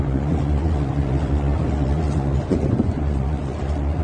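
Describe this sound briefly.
Steady low rumble of a vessel's engines, heard from its open deck, with wind buffeting the microphone.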